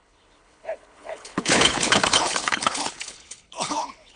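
A bicycle hitting a low wooden ramp and crashing: a loud clatter of many sharp impacts about one and a half seconds in, lasting about a second and a half. A few short vocal sounds follow near the end.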